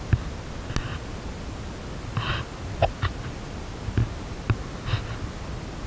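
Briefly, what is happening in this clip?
Scattered light taps and knocks, about six in all.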